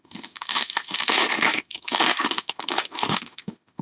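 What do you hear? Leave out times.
Silver foil packs of 2017 Bowman Chrome baseball cards torn open one after another, the wrappers crinkling and tearing as the cards are pulled out.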